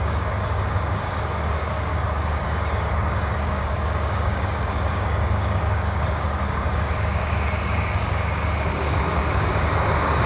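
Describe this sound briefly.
JR Hokkaido KiHa 40 diesel railcar idling in the station, a steady low engine rumble.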